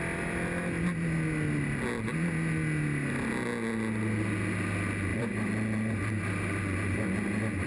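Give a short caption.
Renault engine of a Formula 2 single-seater racing car revving hard through corners and straights, its pitch climbing under acceleration and falling away again and again, with a few quick dips at the gear changes.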